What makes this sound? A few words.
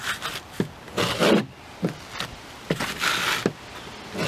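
knife cutting paper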